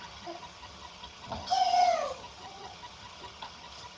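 A toddler's short high-pitched squeal that glides down in pitch about two seconds in, with softer little babbling sounds around it, over a steady low buzzing hum.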